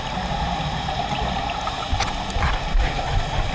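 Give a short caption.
Muffled underwater sound picked up through a camera's underwater housing: a steady hiss and hum.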